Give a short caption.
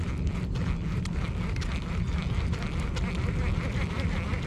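Baitcasting reel being wound steadily during a frog-lure retrieve, a fine buzzing whirr over outdoor background noise.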